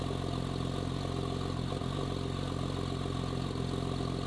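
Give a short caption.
RUF RT12's twin-turbo flat-six idling steadily in its cold-start warm-up, an even, unchanging idle with no revs.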